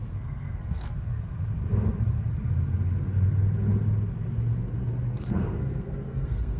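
GWR Castle-class four-cylinder 4-6-0 steam locomotive No. 7029 Clun Castle working at a distance: a steady low rumble with soft beats roughly once a second. Two sharp clicks, about a second in and past the middle.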